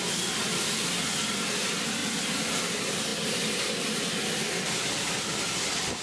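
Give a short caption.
Slovenian Railways 25-026 steam locomotive running, heard from the cab.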